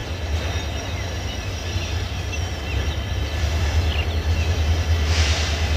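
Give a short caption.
Outdoor ambience.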